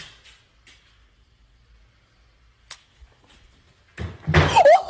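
A few faint clicks, then about four seconds in a sudden loud thud and scuffle as a cat leaps at a wooden coffee table, followed by a person's voice crying out.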